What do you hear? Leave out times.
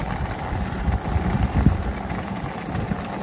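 Wind buffeting the microphone.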